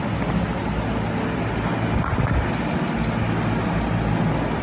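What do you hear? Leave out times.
Metal dental instruments clinking.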